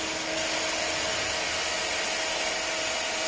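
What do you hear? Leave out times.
Cooking-oil bottling line running: conveyor and bottle labeling machine giving a steady whirring hiss over a constant motor hum, with a few short sharp ticks as the line works.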